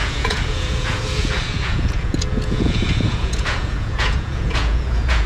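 Sharp knocks repeating about twice a second over a steady low rumble.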